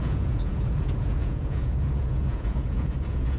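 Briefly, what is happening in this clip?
Steady, loud rumble of a car driving along a dirt road, heard from inside the cabin.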